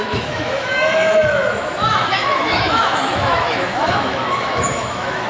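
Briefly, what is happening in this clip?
Basketball dribbling on a hardwood gym floor during live play, in a reverberant gym, with scattered voices of players and spectators calling out.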